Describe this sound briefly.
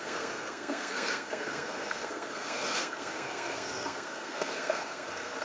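Miele WT945 washer-dryer running its lint-rinse programme: water splashing and trickling in the turning drum, a steady wash of sound with a few faint clicks.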